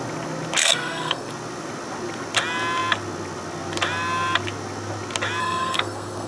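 Nikon D80's mirror motor whirring in four short bursts, about one and a half seconds apart, each rising quickly in pitch and then holding steady, with a sharp click at the first. The motor spins without driving the mirror, which stays stuck partly up: the sign of a split gear on the mirror motor.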